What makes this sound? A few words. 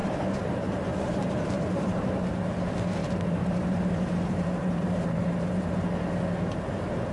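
car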